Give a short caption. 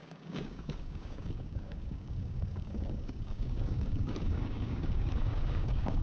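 Wind buffeting a GoPro camera's microphone while riding a mountain bike down a trail.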